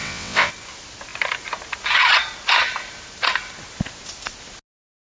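Airsoft BB gun firing single shots: irregular sharp clicks and snaps, the loudest at the very start, with a brief rustle of leaves a little after two seconds. The sound cuts off abruptly near the end.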